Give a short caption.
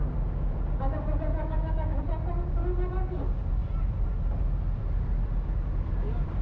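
A bus engine idling with a steady low rumble, with voices talking over it.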